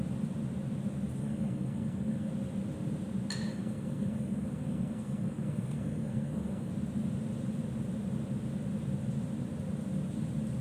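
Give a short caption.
Steady low drone of a ship's machinery and ventilation.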